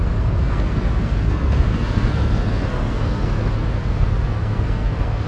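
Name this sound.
wind and surf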